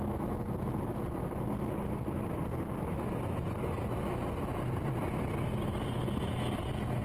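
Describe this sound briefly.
Steady road and engine noise inside a car's cabin, picked up by a dashcam while travelling at about 100 km/h on a highway.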